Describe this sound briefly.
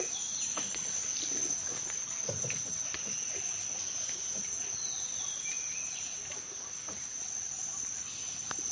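Steady high-pitched chorus of insects holding one unbroken tone, with a few faint clicks and knocks scattered through it.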